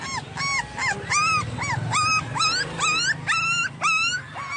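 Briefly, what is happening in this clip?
Puppy whimpering.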